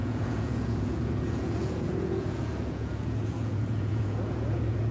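A motor vehicle engine running steadily with a low hum that grows louder about halfway through, over street traffic noise.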